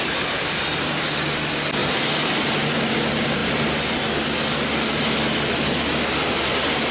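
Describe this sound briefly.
Steady industrial machinery noise of a potato-processing line: conveyors and processing machines running, with a low hum whose pitch shifts slightly a few times.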